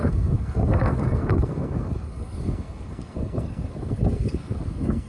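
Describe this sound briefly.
Wind buffeting a phone microphone.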